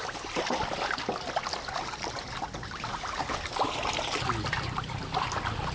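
Hands sloshing and swishing water in a large metal basin, stirring urea into it to make a feed-treatment solution, with many small irregular splashes.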